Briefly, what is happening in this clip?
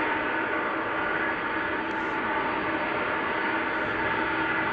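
Boeing 747's four jet engines running at taxi power: a steady whine with several held tones over a constant rushing noise.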